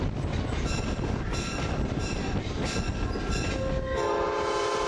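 Rumble and wind of a moving passenger train heard from the coach; about three-quarters of the way through, the diesel locomotive's air horn comes on as a steady chord and is held.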